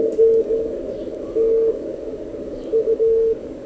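Weak Morse code (CW) signal on the 40-metre amateur band, received on the Shared Apex Loop array through an Elecraft K3: a keyed tone of dots and dashes near 500 Hz over steady band noise, heard through a narrow CW filter.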